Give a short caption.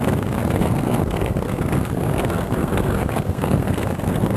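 Steady wind noise buffeting the microphone on the open bow deck of a boat: a continuous low rumbling rush with no separate events.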